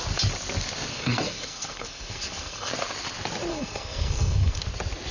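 Scattered light knocks and rustling as someone climbs onto and handles things at the back of a hunting truck, with a low rumble about four and a half seconds in.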